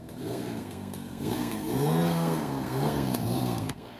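Quad ATV engine revving, its pitch rising and falling several times as the throttle is worked and growing louder as it comes closer. It cuts off abruptly near the end.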